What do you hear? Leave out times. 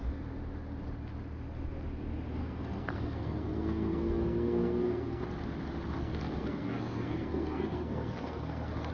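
Toyota GR Supra's turbocharged inline-six running at low speed as the car rolls past.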